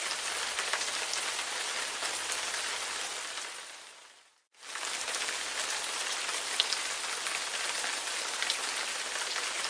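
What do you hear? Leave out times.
Rain falling: a steady hiss of rainfall with scattered drop ticks.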